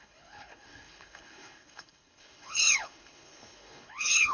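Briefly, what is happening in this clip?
A cat mewing.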